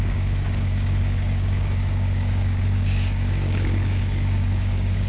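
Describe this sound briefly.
Motor vehicle engine running steadily, heard from inside the passenger cabin while riding: a loud, even low drone.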